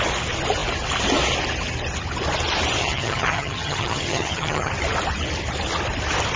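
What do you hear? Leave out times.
Sea surf washing over a rocky shore.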